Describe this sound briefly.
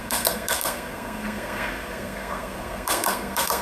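Small tactile push-button switch on a circuit board clicking as it is pressed and released. The sharp double clicks come in three bunches of quick presses.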